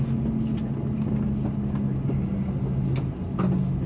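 Steady low cabin hum inside a parked Airbus A330-200, with a tone that slowly falls in pitch, and scattered light clicks and knocks.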